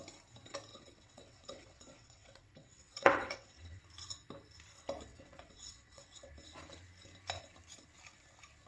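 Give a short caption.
A metal hand-mixer beater, worked by hand, stirring flour into egg batter in a glass bowl: irregular clinks and scrapes of metal against glass.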